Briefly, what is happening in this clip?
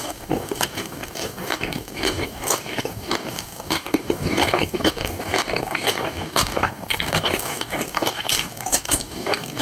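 Close-miked ASMR eating of a cheeseburger: biting, chewing and crunching, with many irregular sharp mouth clicks and smacks.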